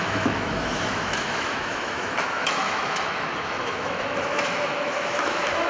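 Ice hockey game sounds: a steady hiss of skates on the ice, with two sharp clacks of stick and puck close together about two seconds in.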